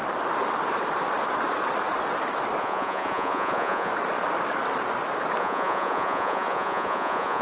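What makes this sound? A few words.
river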